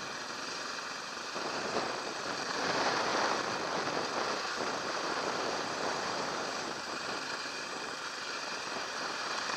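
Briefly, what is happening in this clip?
Motorcycle running along a dirt trail, its engine heard with tyre and wind noise.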